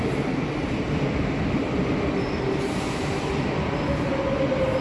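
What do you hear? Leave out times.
Madrid Metro series 8400 electric train running into the station, its wheels and running gear making a steady rumble.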